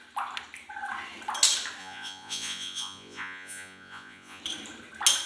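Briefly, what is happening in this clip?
Chrome wall mixer valve parts clinking and scraping against red-handled pliers as they are gripped and turned by hand, in a string of small clicks and knocks.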